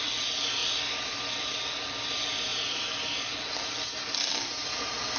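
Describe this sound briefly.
Sandpaper held by hand against a cocobolo workpiece spinning on a wood lathe: a steady scratchy hiss over the lathe motor's even hum.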